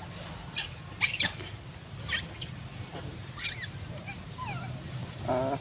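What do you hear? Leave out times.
Macaques calling.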